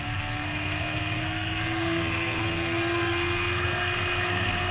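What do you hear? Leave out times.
Yamaha YZF-R6 inline-four engine running hard, heard from onboard the bike with wind rush on the microphone. The revs climb slowly while the bike is leaned through a corner.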